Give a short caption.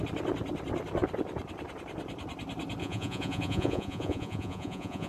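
A fishing boat's engine running steadily: a constant low hum with a fast, even beat.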